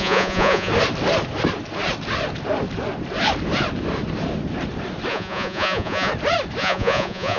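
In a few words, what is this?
scrubbing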